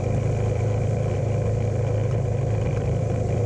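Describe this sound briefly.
John Deere lawn tractor engine running at a steady speed while towing a lawn sprayer, an even, unchanging drone with a strong low hum.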